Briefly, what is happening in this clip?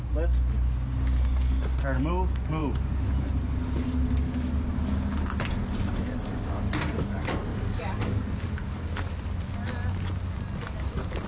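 Indistinct voices over a low steady rumble, with scattered clicks and knocks while a litter is carried by hand.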